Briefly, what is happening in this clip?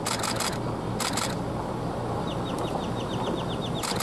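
Camera shutter firing in rapid bursts of several frames each, about fifteen bursts at irregular intervals, over a steady low background hum.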